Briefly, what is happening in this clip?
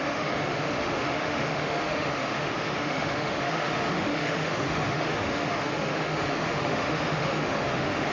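Rescue helicopter hovering close overhead to winch up a stretcher: its rotor and turbine make a loud, steady din.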